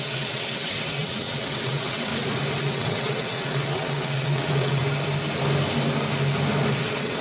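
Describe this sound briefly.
Single-disc marble floor polishing machine running steadily, its motor humming as the pad grinds over the wet marble, with a steady hiss over the hum.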